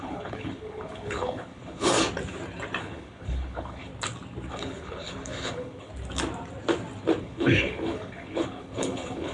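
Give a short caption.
Mouth sounds of two people chewing soft food (paneer momo dumplings and pasta): scattered wet clicks and lip smacks.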